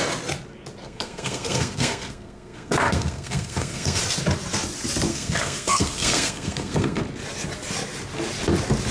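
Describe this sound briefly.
Irregular knocks, thumps and rustling from a heavy cardboard case of trading-card boxes being handled and opened.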